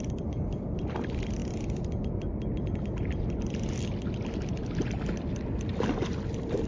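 Spinning reel being cranked fast, its gears and mechanism clicking in a rapid run, as a hooked rainbow trout is reeled in. A splash from the trout thrashing at the surface about five and a half seconds in.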